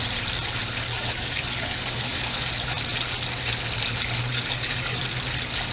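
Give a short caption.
Water trickling steadily in a backyard koi pond, an even continuous flow with a low steady hum underneath.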